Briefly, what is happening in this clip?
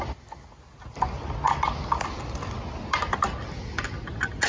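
Victorinox Swiss Army knife's can-opener blade levering through a tin can's lid a small cut at a time.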